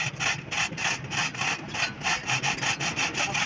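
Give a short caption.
Hand scraping or rubbing on a truck axle housing.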